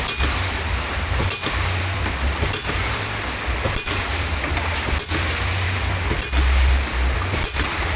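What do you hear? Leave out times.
Hydraulic ram pump running.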